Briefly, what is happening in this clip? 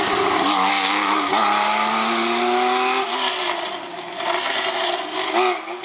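Rally cars passing at speed on a stage, their engines revving up and falling back through gear changes and lifts.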